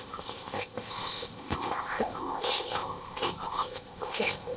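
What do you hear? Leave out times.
Close-up chewing and crunching of raw green chillies and raw cucumber: crisp crunches and mouth clicks.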